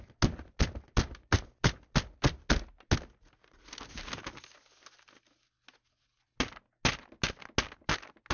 Paper-covered Cardboard Impacts
Recording of me punching paper taped to a cardboard box full of VHS tapes in plastic shells, using a TASCAM DR-05X. Silences between hits removed in Audacity, used as sweetener for piñata impacts
You're welcome to share links to your work featuring this sound in the comment section.
While I appreciate and encourage you to credit this account in your work, it's not necessary.
cardboard, foley, hit, impact, paper, pinata, punch, thud